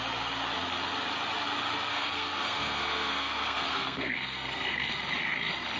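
Electric drill running steadily, its bit boring into the thin metal side of an aerosol spray paint can.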